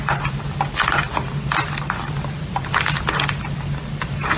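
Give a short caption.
Thin soda-bottle plastic crinkling and clicking as it is held and pressed by hand: scattered small ticks and crackles over a faint steady low hum.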